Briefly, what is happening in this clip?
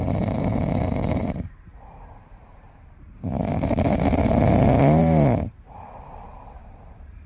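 French bulldog puppy snoring.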